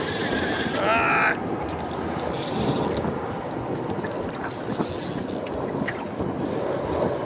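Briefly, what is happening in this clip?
Wind buffeting the microphone over lapping water on an open lake, a steady rush with several short gusts of high hiss.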